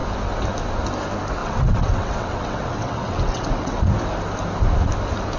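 Steady faint hiss with three soft low thumps, about one and a half, three and a half and four and a half seconds in, from a hand drawing with a fine-tip pen on a paper tile resting on a table.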